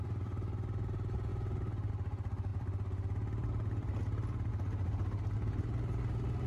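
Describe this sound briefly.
Royal Enfield Himalayan motorcycle's single-cylinder engine running as the bike is ridden along a rough dirt track.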